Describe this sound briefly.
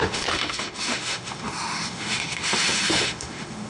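Card stock and double-sided craft tape being handled: tape pulled from the roll and laid along a card edge, its backing peeled off, and the card panels pressed down, giving paper rustles and scattered sharp clicks and taps.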